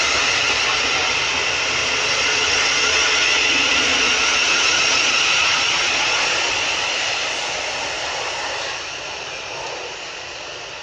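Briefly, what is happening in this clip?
Thameslink Class 700 electric multiple unit pulling away along the platform.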